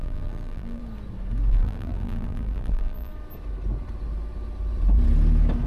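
An off-road 4x4's engine running at low revs as the vehicle creeps down a steep, rutted dirt trail, under a steady low rumble. The sound swells briefly about one and a half seconds in, and louder a little after four and a half seconds in.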